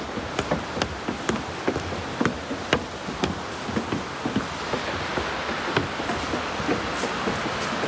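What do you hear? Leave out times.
Footsteps on a wooden boardwalk and stairs: irregular knocks and taps of shoes on planks.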